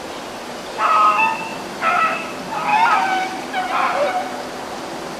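Distant dogs baying in several short, faint calls about a second apart: young rabbit dogs giving voice as they run a rabbit.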